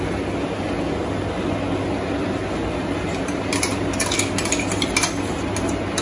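Metal spoon stirring thick masala in a pan, clinking and scraping against the pan in a quick run of sharp clicks from about halfway through, over a steady low hum.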